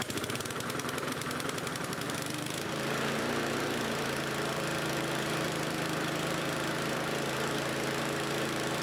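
Mountfield SV150 single-cylinder petrol lawnmower engine starting on choke and running fast and steady. Its note changes and it gets a little louder about two and a half seconds in. It runs too fast, because the idle-speed screw is screwed all the way in.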